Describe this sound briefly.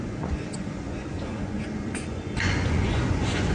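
A few faint, light clicks of a metal fork against a ceramic dish while cooked sweet potato is cut into pieces.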